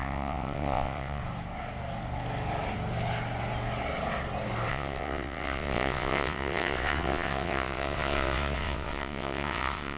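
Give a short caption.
Avro Anson 19's twin Armstrong Siddeley Cheetah radial engines running steadily.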